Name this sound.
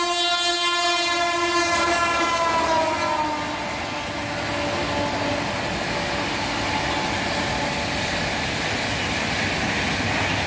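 train horn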